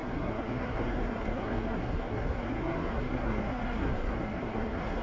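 Steady rush of wind and road noise from riding a Lyric Graffiti e-bike along a paved road, with a low rumble of wind buffeting the microphone.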